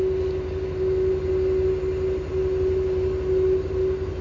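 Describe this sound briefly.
Mercedes-Benz OH 1626 bus idling, with a steady single-pitched note of air escaping from its compressed-air system over the low engine rumble. This is the bus's characteristic air sound.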